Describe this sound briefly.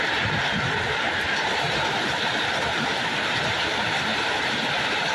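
Heavy thunderstorm rain pouring steadily.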